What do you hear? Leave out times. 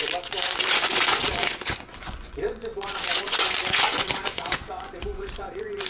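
Foil wrappers of Panini Prizm retail card packs being torn open and crinkled by hand, one pack after another.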